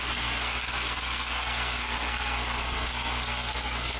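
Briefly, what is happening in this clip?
Cabin noise of a Piper PA-22/20-135 Pacer: the engine and propeller run steadily at low power over rushing air.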